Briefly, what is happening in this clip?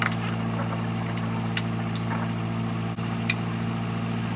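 Backhoe's diesel engine idling steadily.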